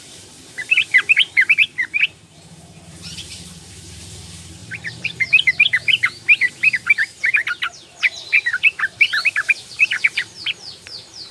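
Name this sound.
bulbul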